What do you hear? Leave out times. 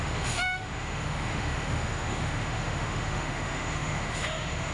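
Fire engines' diesel engines running with a steady low rumble as the trucks roll slowly past.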